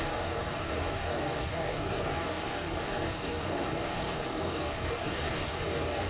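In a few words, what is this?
kitchen machinery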